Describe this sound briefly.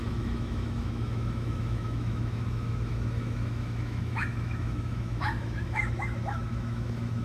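A dog barking in short, high yips.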